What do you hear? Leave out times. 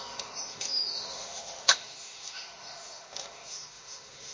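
Hand screwdriver driving screws into a plastic socket backplate on a motorhome's side wall, with a few sharp clicks and knocks.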